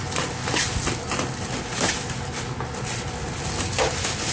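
Plastic bubble-wrap packaging crinkling and crackling as it is cut and pulled open by hand, in irregular sharp crackles, a few of them louder, about a second or two apart.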